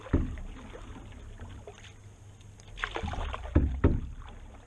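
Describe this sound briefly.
Canoe paddling on calm lake water.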